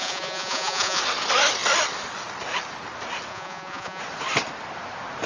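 Handling noise from setting up a clipped paper target and small camera: rustling swishes in the first two seconds, then a few short, sharp clicks spaced a second or two apart.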